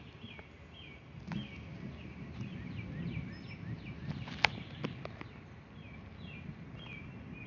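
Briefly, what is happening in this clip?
Birds chirping outdoors, a long run of short, quick, falling notes.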